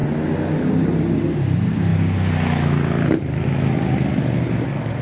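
Motorcycle engine running as it passes close by on the road, its pitched note steady with rushing traffic noise that peaks about two and a half seconds in. Near the end another engine note rises as a vehicle accelerates.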